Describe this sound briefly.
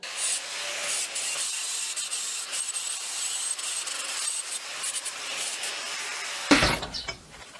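MIG welder arc crackling steadily in two long runs as it welds the joint of a steel flat-bar ring. Between the runs comes one loud knock and a few clanks of steel being handled.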